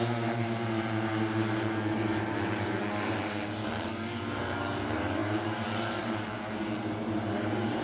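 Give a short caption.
Four mini speedway bikes racing a heat together, their engines running hard with the pitch repeatedly rising and falling as the riders open the throttle on the straights and ease off into the bends.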